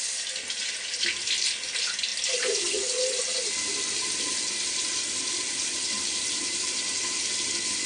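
Bathroom tap running steadily into a sink during face washing.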